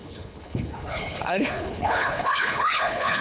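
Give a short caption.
Children's high-pitched voices calling out and chattering excitedly.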